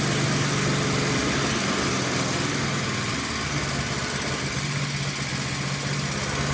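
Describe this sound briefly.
Bolens 8 hp snowblower engine running steadily on its first run with a newly fitted carburetor, its speed shifting a few times.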